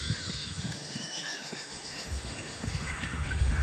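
Birds calling outdoors: a quick run of small rising chirps about half a second in, then wavering warbled calls a little later, over a faint low rumble of wind or outdoor background.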